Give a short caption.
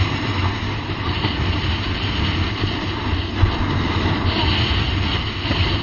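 Strong wind buffeting the microphone of a GoPro on a planing windsurfer, over the rush and hiss of water under the board.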